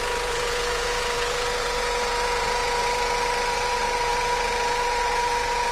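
Mercedes-Benz T1N camper van's engine running at low speed as the van creeps forward, with a steady whine throughout.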